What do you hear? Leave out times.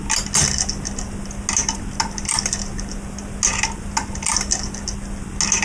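Light clicks at irregular intervals from a homemade Hipp toggle pendulum movement, the toggle ticking over the dog as the pendulum swings.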